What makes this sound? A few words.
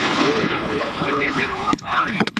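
machine gun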